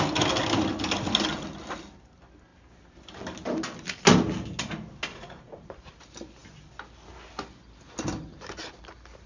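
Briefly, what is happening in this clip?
Handling noises: scattered knocks and clunks as a washing machine is moved and tipped to show its underside.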